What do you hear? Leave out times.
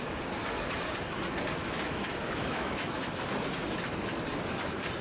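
Narrow-gauge steam train's carriages and open wagons rolling past close by.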